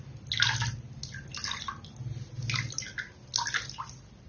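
Milky liquid dripping and splashing in a bowl as a wet cloth bundle of ground almond-and-seed paste is squeezed by hand, in short irregular splashes.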